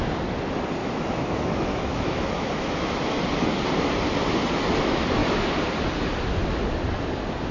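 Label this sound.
ocean waves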